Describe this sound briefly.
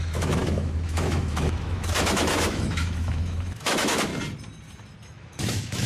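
Bursts of heavy automatic gunfire from truck-mounted guns.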